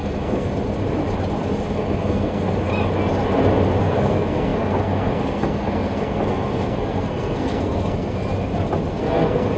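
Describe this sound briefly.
Passenger ferry's engines running under way, heard inside the passenger cabin: a loud, steady low drone with a constant hum.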